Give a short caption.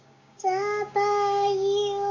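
A young girl singing unaccompanied.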